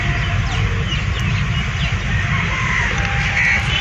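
Birds chirping faintly here and there over a steady low rumble.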